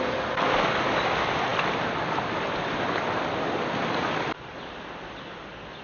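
Sea waves washing on the shore, a steady rushing hiss. About four and a half seconds in it cuts off suddenly to a quieter, steady hiss.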